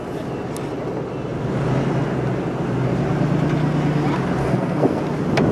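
Pickup truck driving slowly on a snowy, rutted logging road: a steady low engine hum with tyre and road noise, growing a little louder about one and a half seconds in. One short click near the end.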